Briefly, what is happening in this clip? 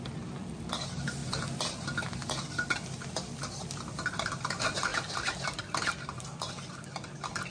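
A metal ladle scrapes and clatters against a wok as red spinach, egg and rice are stir-fried, over a steady low hum.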